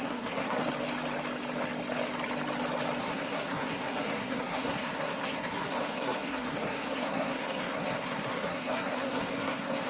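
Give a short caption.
A thick stream of water gushing steadily from a large pipe outlet and splashing into a concrete tank, over a constant low hum.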